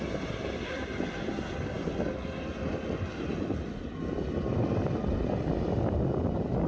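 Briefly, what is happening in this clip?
Kubota tractor's diesel engine running steadily while plowing.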